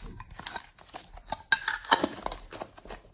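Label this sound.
slime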